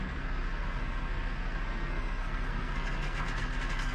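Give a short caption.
Loader tractor's engine running steadily, its note rising briefly several times, with a reversing alarm giving short high beeps in runs.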